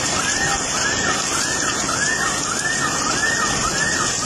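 A car alarm whooping, its tone rising and falling a little under twice a second without a break, over a steady hiss of heavy rain.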